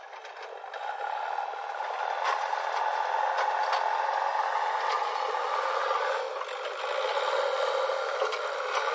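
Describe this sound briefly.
JCB 3DX backhoe loader at work: its diesel engine running under a continuous clatter of rattles and scrapes from the bucket and linkage.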